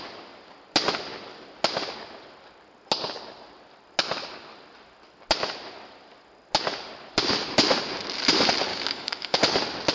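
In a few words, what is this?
fireworks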